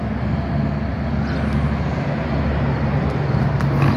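A steady, low engine drone with a faint higher tone joining about one and a half seconds in.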